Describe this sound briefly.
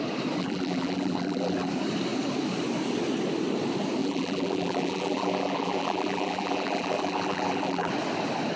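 Steady wash of surf breaking on a sandy beach, mixed with wind rumbling on the microphone, even in level throughout.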